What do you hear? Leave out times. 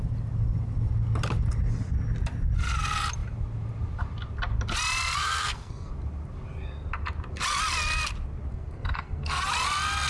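Power drill run in about five short bursts with pauses between, its motor whine wavering in pitch during each burst.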